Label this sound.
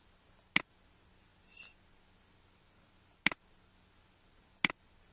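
computer mouse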